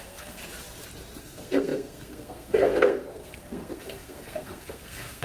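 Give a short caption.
Gloved hands threading sheets of fish cake onto wooden skewers: scattered rustling of plastic gloves and packaging and light clicks of the skewers.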